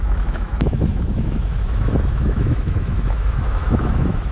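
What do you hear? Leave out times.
Heavy wind buffeting on the microphone over the steady road rumble of a Jeep Wrangler driving along a gravel road.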